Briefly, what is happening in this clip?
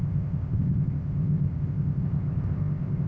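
Heavy truck diesel engines running as a slow convoy rolls along a road with other traffic.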